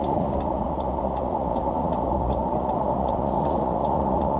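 Inside a car waiting to make a U-turn: a steady engine and traffic hum, with the turn signal ticking evenly about three times a second.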